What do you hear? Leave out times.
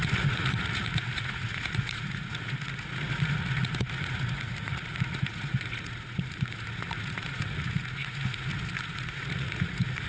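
Wind rushing over a body-worn action camera's microphone and the steady hiss of sliding fast down a snow slope, with frequent sharp knocks and clatters.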